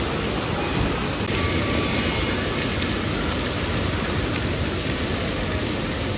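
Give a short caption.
Water from splash-pad fountains and spray jets falling and splashing onto water and wet floor: a steady rain-like rush.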